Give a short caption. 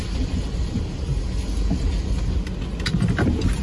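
Low rumble of a Subaru Forester creeping forward at low speed, heard from inside the cabin, with a few short knocks along the way.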